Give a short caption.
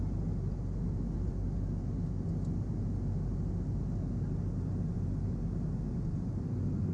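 Steady cabin noise of an Airbus A330-200 airliner in cruise, heard from an economy seat, with most of its weight low down.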